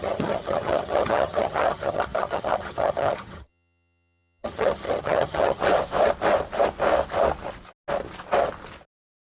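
An antibacterial wipe rubbed quickly back and forth over a Lenovo Ideapad laptop's keyboard keys, a fast run of short scrubbing strokes. The strokes stop twice for about a second.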